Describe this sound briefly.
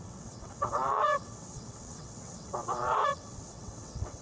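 Canada goose honking.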